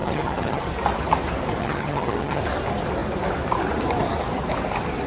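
Steady murmur of a street crowd, with a few scattered hoof clops from horses walking on the pavement.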